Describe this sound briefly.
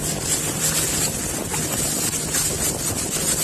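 Engine of a small river boat running at a steady cruising speed, a constant even drone, with water rushing past the hull and wind on the microphone.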